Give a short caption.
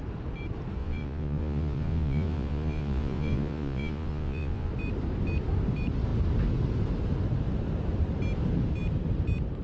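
Wind buffeting the microphone in flight under a paraglider.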